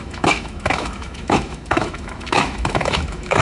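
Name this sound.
footsteps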